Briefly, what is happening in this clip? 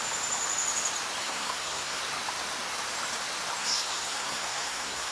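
Steady rain, an even hiss with no let-up.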